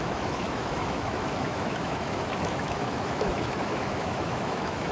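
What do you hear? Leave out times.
Forest stream running over rocks: a steady rush of flowing water.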